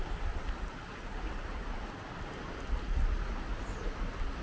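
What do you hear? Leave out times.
Wind buffeting the microphone in uneven low gusts, over a steady rushing hiss.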